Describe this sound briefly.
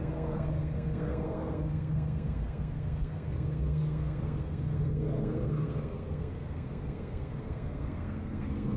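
Road traffic.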